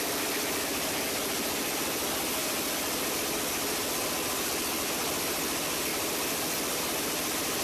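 Engine of a clay brick-making machine running steadily under load, loud and close, with a fast, even pulsing beat.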